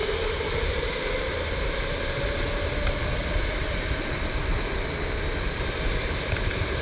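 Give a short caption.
Electric go-kart motor whining as the kart accelerates.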